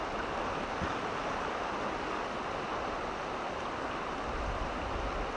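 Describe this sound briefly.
Steady rushing of a river's current flowing over a shallow, rippling stretch.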